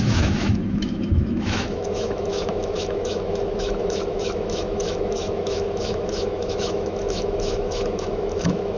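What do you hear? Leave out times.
A knife chopping on a board.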